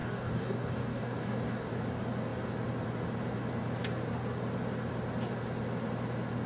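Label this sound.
room tone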